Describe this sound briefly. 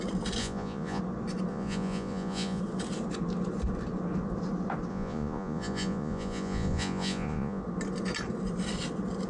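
Chef's knife slicing a green olive held in the hand.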